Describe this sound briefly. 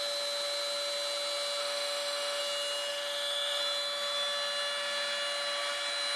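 CNC mill's router spindle running loudly and steadily as it cuts soft florist foam: a high whine of several steady tones over a hiss.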